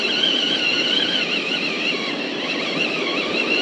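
Fishing reel whining as it is cranked to wind up a hooked sea bream. The high whine wavers up and down in pitch, over a low hiss of wind and water.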